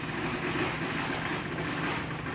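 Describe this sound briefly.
A long string of firecrackers going off in a continuous dense crackle, over the steady hum of an idling engine.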